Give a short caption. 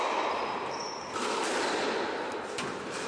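Squash rally.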